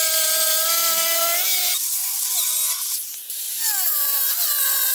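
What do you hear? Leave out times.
Handheld electric stone-cutting saw running and cutting along a stone slab, with a steady motor whine.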